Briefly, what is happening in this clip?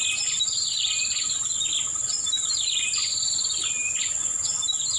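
Insects trilling in a steady high-pitched chorus.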